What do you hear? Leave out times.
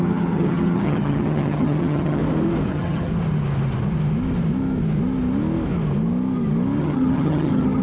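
Trophy truck engine at racing speed, its pitch rising and falling over and over as the revs climb and drop, with a steady rush of wind and dirt noise.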